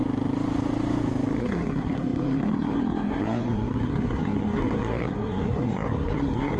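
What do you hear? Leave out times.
Single-cylinder four-stroke engine of a 2007 KTM 450 EXC enduro bike, heard from a camera on the bike, revving up and falling back again and again as the rider accelerates and shifts.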